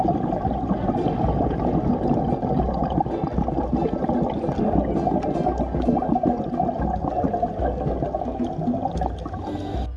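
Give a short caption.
Underwater sound heard through a dive camera's housing: a steady rumble and gurgle of water and scuba bubbles.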